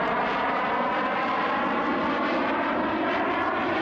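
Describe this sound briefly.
General Dynamics F-16AM Fighting Falcon's single Pratt & Whitney F100 turbofan running loud as the jet manoeuvres overhead, with a sweeping, phasing tone that rises and falls as its distance and angle change.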